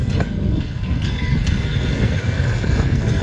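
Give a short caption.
A train moving along the track: a heavy, steady low rumble of wheels on rails with scattered clicks and knocks.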